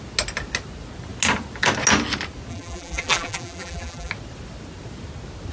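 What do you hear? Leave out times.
Irregular light clicks and taps of small parts being handled as RC jet landing gear struts are turned over and checked.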